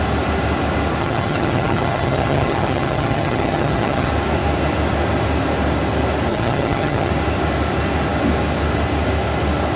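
Steady machinery drone of a ship heard on deck: an even rushing noise with a faint constant hum running through it.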